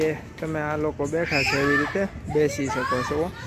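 A man's voice talking, with some drawn-out vowels, in several phrases broken by short pauses.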